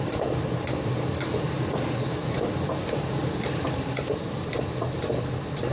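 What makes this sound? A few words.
potato masher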